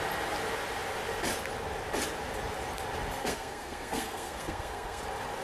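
Train running on the rails with a steady rumble and hum, its wheels clicking over rail joints: five sharp clicks from about a second in, the first four in pairs.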